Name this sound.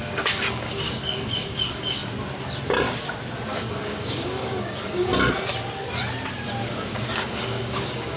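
rooster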